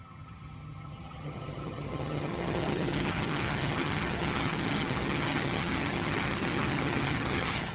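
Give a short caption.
Shinkansen high-speed test train (JR East E956 ALFA-X) passing at speed.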